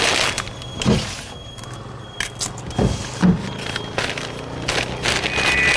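A few soft, scattered knocks and taps over quiet shop ambience, the loudest about three seconds in.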